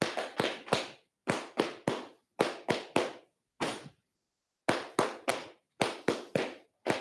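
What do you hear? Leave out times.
Group of Masons giving the grand honors: hands, several of them white-gloved, clapped in unison in quick sets of three with short pauses between, repeated several times.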